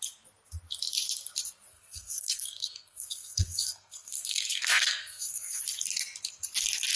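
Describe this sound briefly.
Parchment paper crinkling and rustling under a wooden rolling pin as dough is rolled flat between two sheets, in repeated strokes with a few soft low thuds from the pin.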